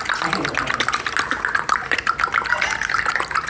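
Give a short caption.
A person making a rapid clicking, sputtering mouth sound through pursed lips, a fast run of clicks over a steady pitch.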